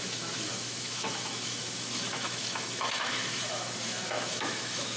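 Steady background hiss with scattered sharp clicks and knocks, loudest as a short cluster about three seconds in, from hands-on work at a C-130 propeller hub.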